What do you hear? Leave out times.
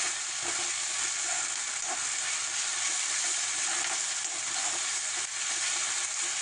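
Stir-fried vegetables in soy and tomato sauce sizzling in a pan while a steel spatula stirs them, with a few sharp clicks as the spatula strikes the pan.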